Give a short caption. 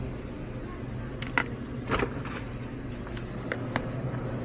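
Wire grocery shopping cart pushed over a store floor, its wheels rolling with a steady low rumble, with several sharp knocks and clanks as cans go into the metal basket.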